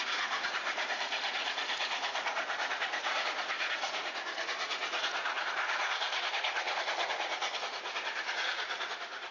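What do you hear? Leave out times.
A train running.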